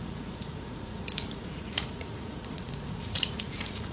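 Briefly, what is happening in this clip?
Adhesive tape being picked at and peeled by fingers off an LCD panel's video cable connector: scattered small crackles and clicks, a few sharper ones.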